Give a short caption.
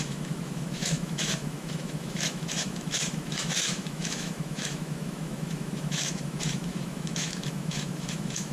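Plastic layers of a 4x6x8 shapeshifting cuboid twisty puzzle, built from a MFJS Meilong 8x8 with smoothed 3D-printed extensions, clicking and clacking as they are turned quickly in a scramble. The clicks come in an irregular run.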